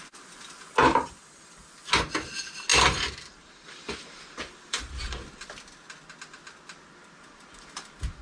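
Metal cookware clattering at the stove: a metal utensil knocking against a saucepan in three sharp clanks, the last one ringing. These are followed by a duller knock and two light knocks near the end.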